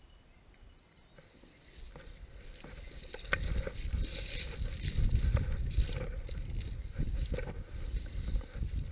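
Someone walking through tall dry grass and weeds, the stalks rustling and crackling, with wind rumbling on the microphone. It starts faint and gets loud about three and a half seconds in.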